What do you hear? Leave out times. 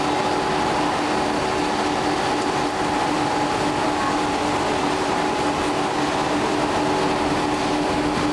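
Ribbed rubber belt-cutting machine running: a drum turns the belt sleeve past rotary cutting discs, a steady hum carrying a strong low tone and a fainter higher one that do not change.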